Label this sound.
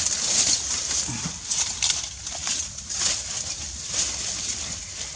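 rustling leaves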